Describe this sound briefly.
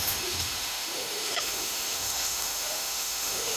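Eggplant and onion pieces sizzling as they fry in oil in a wok.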